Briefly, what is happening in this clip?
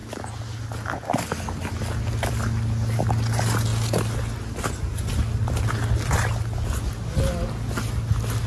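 Footsteps walking on a soft dirt and leaf-covered path, many small irregular steps. A steady low hum runs underneath.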